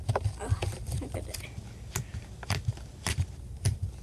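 Fingers poking soft purple slime made from Flarp noise putty and hand sanitizer, giving a run of short wet pops and clicks, about two a second.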